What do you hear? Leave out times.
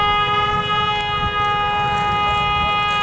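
A Pakistan Railways diesel locomotive's horn sounding one long, steady blast of several notes together.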